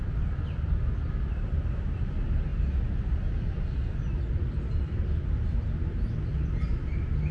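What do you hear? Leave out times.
Outdoor park ambience.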